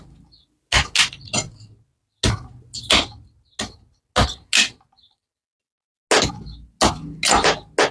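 Knife chopping into a hard-rind pumpkin (calabaza de casco), the blade landing in irregular sharp knocks, often two in quick succession, with a short pause in the middle.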